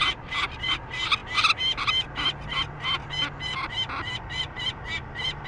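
Peregrine falcon chick giving a rapid, even run of harsh repeated calls, about four a second, in distress at being handled.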